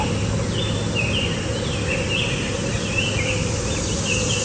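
Outdoor ambience: short high-pitched chirps repeating two to three times a second over steady low background noise.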